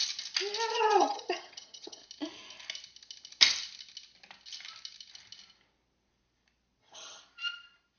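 Plastic gears of a Downspin game clicking rapidly as the key turns them, with a single sharp plastic knock a little after three seconds in.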